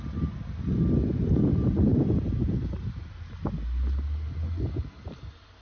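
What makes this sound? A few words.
wind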